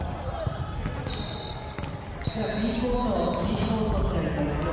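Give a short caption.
An indoor volleyball rally on a hardwood court: sharp slaps of hands striking the ball and short high squeaks of shoes on the floor, with players' shouts and calls ringing in the large hall.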